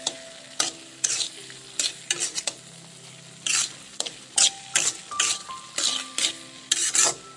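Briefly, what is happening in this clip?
A spatula stirring and scraping through fish innards frying in oil in a metal wok, with a steady sizzle under irregular scraping strokes.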